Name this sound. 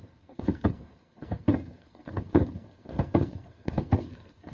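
kettlebell punches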